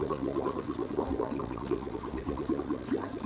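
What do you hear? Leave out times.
Breath blown through a tube into a glass of water, bubbling rapidly and steadily.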